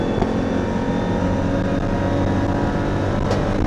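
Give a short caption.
BMW M235iR race car's turbocharged straight-six engine heard from inside the cockpit under hard acceleration. Its pitch climbs steadily and drops sharply at gear changes.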